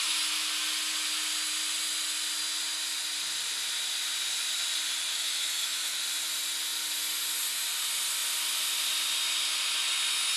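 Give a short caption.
Small electric motor spinning the rotor of a 3D-printed gyroscope at high speed: a steady whirring hiss over one unchanging hum, swelling and easing a little as the gimbal is tilted.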